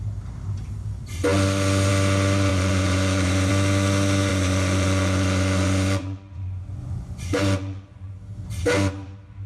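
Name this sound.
steam whistle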